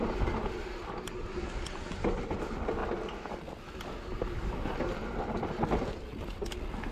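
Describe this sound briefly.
Mountain bike riding down a dirt trail: wind buffeting the camera microphone, tyres rolling over dirt and rocks, and the bike rattling with frequent knocks over bumps.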